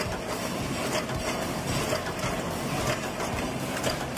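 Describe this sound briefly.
Paper cup making machine running: a fast, continuous clatter of clicks and knocks from its rotary turret and forming stations over a steady whine.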